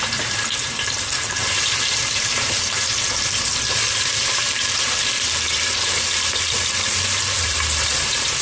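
Chopped onions sizzling steadily in a pot of hot oil as they are tipped in from a cutting board, with a few small ticks and pops: the start of frying onions for a curry base.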